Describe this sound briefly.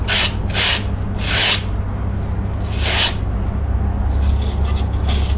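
Sandpaper rubbed lightly by hand over soft polyurethane foam to rough and smooth its surface. The short, raspy strokes come in runs with short pauses between them.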